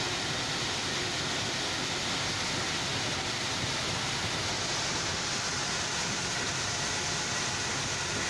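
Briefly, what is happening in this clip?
Stainless-steel tray dryer's air-circulation blower running: a steady, even rushing noise.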